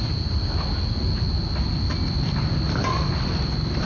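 Steady high-pitched trill of crickets, with a few faint taps of racket on shuttlecock from a badminton rally about two and three seconds in.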